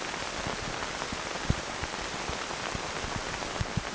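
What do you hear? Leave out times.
Heavy rain pouring down steadily, with a few sharp taps of drops striking close by.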